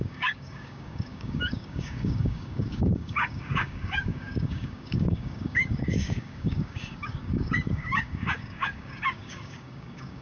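A puppy barking and yipping in quick, high-pitched bursts while being teased toward a bite, with dull low thumps in between.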